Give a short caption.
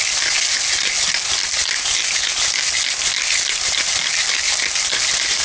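Minced beef frying in hot oil in a pan.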